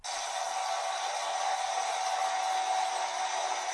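Car crusher running: a steady, thin hissing machine noise that starts a moment in and cuts off at the end.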